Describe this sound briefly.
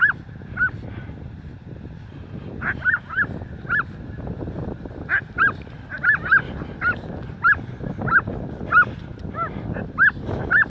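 Female Belgian Malinois squealing in play while wrestling another dog.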